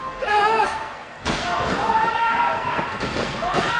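Wrestlers' feet and bodies thudding on the wrestling ring's canvas, with a sudden thud about one and a half seconds in, under a crowd shouting in a hall.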